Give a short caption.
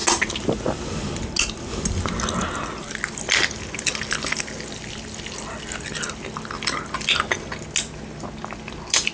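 Close-miked eating sounds: bites of crisp cucumber and wet mouth clicks.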